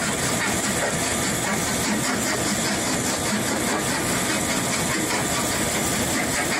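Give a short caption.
A small gold ore processing plant running steadily: a vibratory feeder and belt conveyor carrying crushed ore. The sound is a steady mechanical drone with a fast, even pulse.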